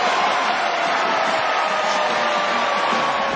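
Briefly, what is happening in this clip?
Stadium crowd cheering after a touchdown, a steady noise of many voices.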